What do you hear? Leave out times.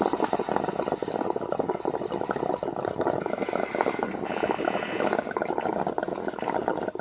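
Water bubbling rapidly through a glass water pipe as it is inhaled from in one long, unbroken pull.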